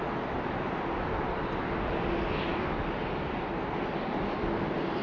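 Jet aircraft engines running, a steady, even noise with a faint held hum beneath it.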